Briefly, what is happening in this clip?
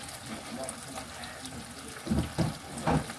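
Kitchen clean-up clatter.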